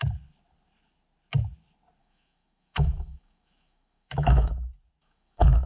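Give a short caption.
Axe chopping into a frozen spruce log.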